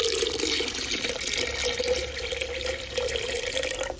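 Chicken broth poured from a pot into a glass blender jar: a steady splashing pour with a steady ringing note from the jar, thinning to a trickle and stopping near the end.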